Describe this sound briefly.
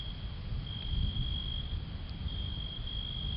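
Crickets chirping steadily at night, a high continuous pulsing trill.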